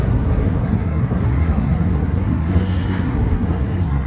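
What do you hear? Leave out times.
Steady low outdoor rumble with no distinct events.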